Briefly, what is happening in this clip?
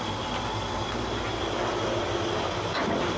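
Hitachi traction elevator car (1977, modernized mid-1990s) heard from inside: a steady low rumble and hum with a few faint clicks.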